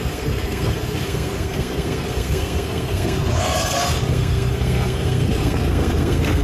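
Motorboat engine running steadily under way, a low rumble that grows a little louder toward the end, with a brief hiss about three and a half seconds in.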